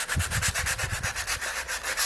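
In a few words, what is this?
sandpaper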